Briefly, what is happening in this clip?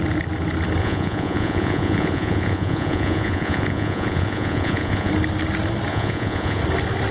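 Studebaker M29C Weasel's six-cylinder flathead engine running steadily as the tracked vehicle drives along, heard from on board.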